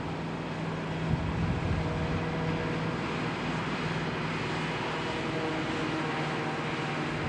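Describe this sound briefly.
A forage harvester chopping maize and a tractor with a silage trailer running alongside it: a steady, loud machine drone of engine hum under the hiss of the chopper. The engine tones shift slightly in pitch a few times.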